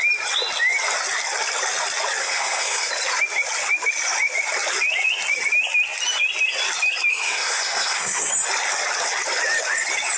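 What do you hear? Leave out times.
A dense chorus of birds chirping and whistling over a steady hiss.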